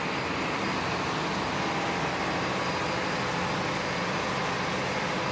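Cummins QSM11 six-cylinder marine diesel generator set running steadily at a governed 1500 rpm for 50 Hz output, heard up close as a loud, even engine drone with no change in speed.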